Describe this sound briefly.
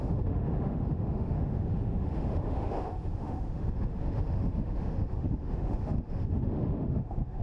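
Wind rushing over the microphone of a camera carried by a moving snowboarder, mixed with the hiss and scrape of the snowboard sliding over groomed and chopped snow. The noise is steady and loud, with no break.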